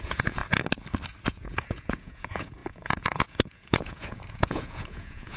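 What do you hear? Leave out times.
Gloved hand handling a helmet-mounted camera, with turnout-coat fabric rubbing against it: a dense, uneven run of scrapes, knocks and rustles right on the microphone.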